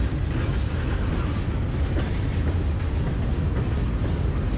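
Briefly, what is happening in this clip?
Freight train tank cars and a gondola rolling past on the nearest track: a loud, steady rumble of steel wheels on rail, with the clickety-clack of wheels over rail joints.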